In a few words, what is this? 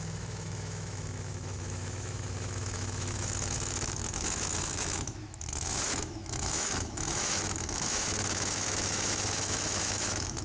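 truck engine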